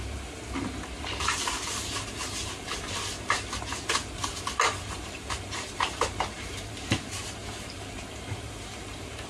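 Kitchenware being handled: a string of short clinks and knocks, the loudest a single sharp ringing clink about halfway, with a brief hiss of frying from the pan before them.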